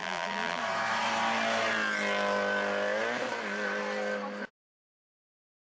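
Rally car engine approaching at speed, growing louder, then its note falling in pitch as it comes past, with one brief rise and fall near the end. The sound cuts off abruptly about four and a half seconds in.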